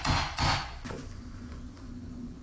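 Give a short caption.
Claw hammer blows driving a bolt through a galvanized steel bracket into a wooden post.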